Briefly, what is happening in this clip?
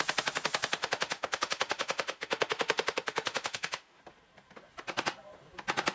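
Rapid, evenly paced tapping on a car's front fender panel with a paintless-dent-repair tap-down tool, knocking down a dent in runs of many taps broken by short pauses.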